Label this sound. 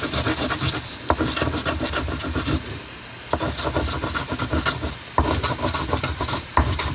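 oil pastel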